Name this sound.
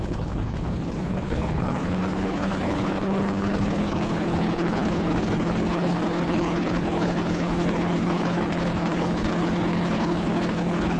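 model aircraft motor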